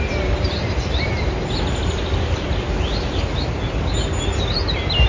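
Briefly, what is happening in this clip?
Several wild birds singing and calling, with many short chirps and whistles, over a faint steady low hum.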